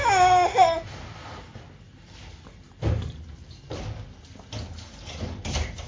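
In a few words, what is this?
toddler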